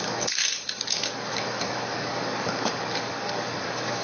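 A small clear plastic tub being handled and prised open: a short scratchy rustle about half a second in, then scattered light plastic clicks and taps.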